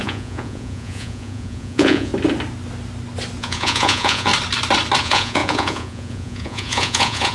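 Metal stirrers clicking and clattering against plastic cups as cold-process soap batter is stirred by hand: one sharper knock about two seconds in, then runs of quick rattling clicks, over a steady low hum.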